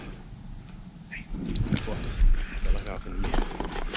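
Low rumbling buffets on a body-worn camera's microphone, starting about one and a half seconds in and loudest around halfway through, with a faint muffled voice under it.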